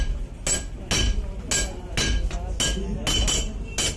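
Hand hammers striking a red-hot steel knife blade on an anvil, forging it into shape. Two smiths take turns striking, giving sharp metallic blows about two a second, each with a brief ring.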